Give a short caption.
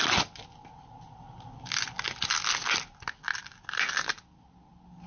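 Foam-bead slime (floam) being pressed and popped out of thin plastic tubs: crinkling plastic and crackling, crunching foam beads in irregular bunches.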